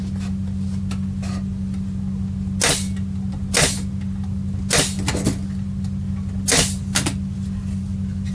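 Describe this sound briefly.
Pneumatic nailer firing nails into the corner joints of a wooden drawer box.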